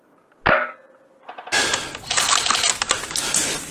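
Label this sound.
airsoft rifle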